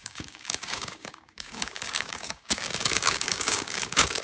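Small clear plastic zip-top bags of diamond painting drills crinkling and crackling as they are handled and gathered together. There is a short lull about one and a half seconds in, and the crinkling is louder and busier in the last couple of seconds.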